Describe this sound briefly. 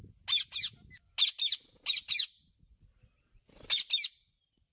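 Rose-ringed parakeet giving short, shrill calls over and over, often two in quick succession.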